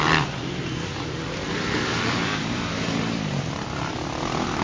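Motocross bikes' engines running out on the track, heard as a drone of several engines whose pitch wavers as the riders work the throttle. A louder, higher layer of sound stops about half a second in.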